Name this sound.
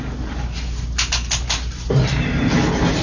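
power switch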